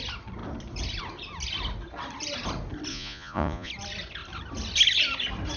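A flock of budgerigars chattering: many short, overlapping chirps and warbles, with a louder burst about five seconds in.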